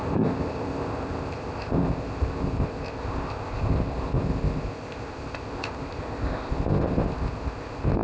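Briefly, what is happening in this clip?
Wind gusting on the camera microphone in irregular rumbling bursts, with faint scattered clicks from handling the fish grippers and tackle.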